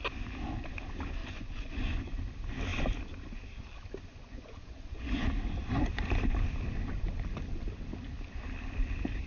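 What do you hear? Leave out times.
Jet ski engine idling, the motor of a 2019 Yamaha WaveRunner FX HO kept running to hold the ski on the spot, over a steady low rumble of wind and water, with a few louder irregular surges.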